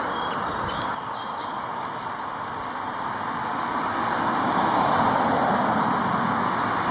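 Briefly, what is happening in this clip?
Steady hum of distant road traffic, swelling and fading slowly, with a scattering of short, high-pitched bird calls over it.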